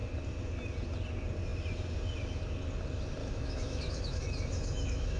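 Small birds chirping faintly over a steady low rumble, with a quick run of high chirps about three and a half seconds in.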